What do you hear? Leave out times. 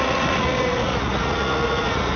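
2006 Yamaha YZF-R6 supersport's inline-four engine at racing revs, heard from an onboard camera with wind rushing past. Its pitch climbs with quick upshifts that briefly dip the note, eases down and climbs again.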